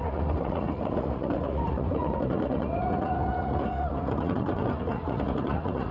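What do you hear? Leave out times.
Onboard sound of the Corkscrew steel roller coaster train riding its track: a steady dense rumble and rattle with wind on the microphone.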